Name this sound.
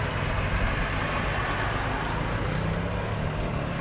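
vehicle engine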